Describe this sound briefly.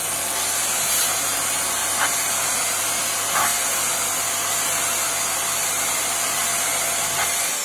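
Kitfort KT-509 upright vacuum cleaner running at full suction with a steady whine while its nozzle draws dust off a computer case's mesh panel, with a few brief clicks.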